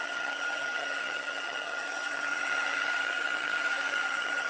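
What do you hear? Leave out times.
Handheld hot-air dryer running steadily, a blowing rush with a constant whine, as it dries freshly applied chalk paste on a stencilled wood board. The sound swells and eases a little as the dryer is moved over the design.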